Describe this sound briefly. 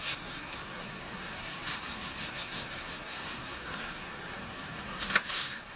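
Chef's knife cutting a yellow onion on a plastic cutting board. First come quick, soft slicing strokes through the onion.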